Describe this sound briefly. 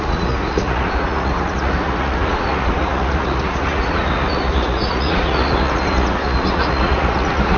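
Distant steam locomotive working towards the listener, heard as a faint, steady rumble under open-air ambience, with birds chirping.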